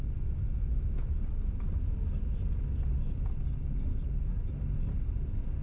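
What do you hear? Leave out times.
Steady low rumble of a car's engine and tyres heard from inside the cabin while driving on a snow-covered road.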